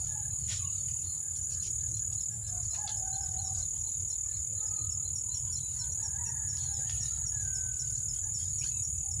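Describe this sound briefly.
A steady high insect drone with faint bird chirps, over scattered scrapes and knocks as a man climbs a tree trunk.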